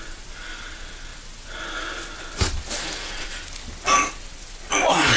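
A man breathing with effort while doing sit-ups, with a soft thump about two and a half seconds in and a loud, sharp breath near the end.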